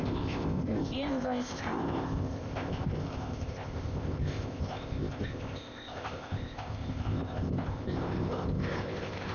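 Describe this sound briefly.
Freight train of railroad tank cars rolling past, a continuous rumble of the cars with irregular clicks and knocks from the wheels on the rails.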